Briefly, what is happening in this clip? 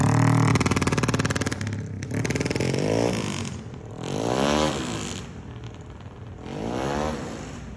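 Motorcycle engine running.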